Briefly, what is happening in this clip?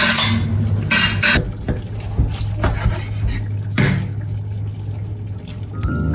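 Kitchen tableware clinking and clattering.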